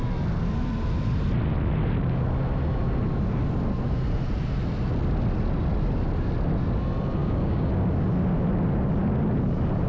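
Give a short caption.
Yamaha MT-09 SP's 890 cc three-cylinder engine running hard, its pitch climbing and dropping back again and again as the bike accelerates, shifts and slows.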